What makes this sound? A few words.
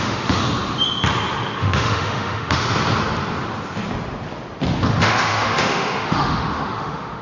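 basketball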